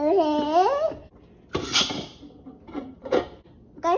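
A toddler's wordless, high-pitched babble for about a second. About two seconds in comes a short clatter of coffee beans tipped from a spoon into a burr grinder's hopper, and near the end a few light knocks.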